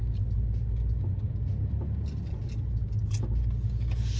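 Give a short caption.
Ford E-350 camper van driving slowly, heard from inside the cabin.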